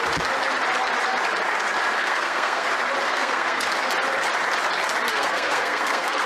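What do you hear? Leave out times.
Sustained applause from a large group of people clapping, dense and steady throughout.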